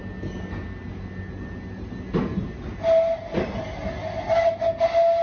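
Class 377 Electrostar electric multiple unit moving slowly along the platform, with a low rumble and two sharp clunks from the running gear. A steady high tone starts about halfway through and holds for about three seconds.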